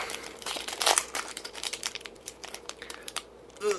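Crinkling of a foil Pokémon card booster-pack wrapper and its plastic blister packaging being handled, in irregular small crackles that thin out in the second half.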